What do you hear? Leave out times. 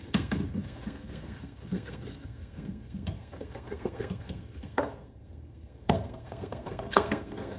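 Washing up by hand in a sink: irregular clinks and clatters of pans, a metal strainer and plastic containers being scrubbed with a sponge and put down.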